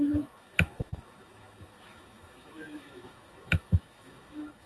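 Sharp clicks from a computer, in two quick pairs about a second and four seconds in, with a brief low hum just before the first pair.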